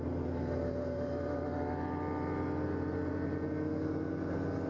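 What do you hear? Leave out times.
Kawasaki Z750's inline-four engine running as the motorcycle rides along.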